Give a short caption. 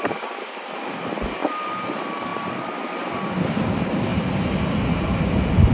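Steady jet aircraft noise across the apron: a low hum with a faint whine on top.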